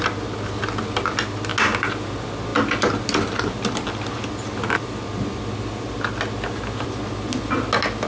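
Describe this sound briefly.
Small plastic building bricks being handled and pressed together: scattered sharp clicks and taps.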